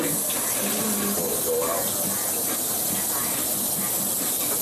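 Kitchen tap running into a sink as utensils are rinsed under it: a steady hiss of water, with faint voices in the background.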